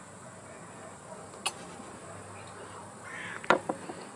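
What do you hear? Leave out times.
Steady outdoor background noise.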